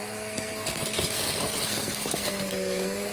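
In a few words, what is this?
vacuum cleaner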